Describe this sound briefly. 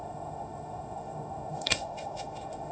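Small plastic clicks and taps from liquid-lipstick tubes being handled and uncapped: a scatter of light ticks.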